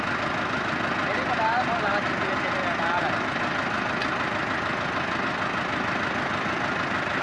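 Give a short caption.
Massey Ferguson 385 tractor's diesel engine idling steadily.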